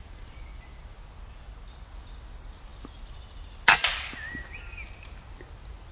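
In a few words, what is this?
air rifle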